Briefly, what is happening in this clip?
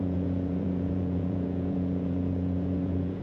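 Heavy container-handling machinery running.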